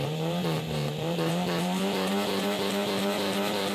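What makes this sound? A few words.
car engine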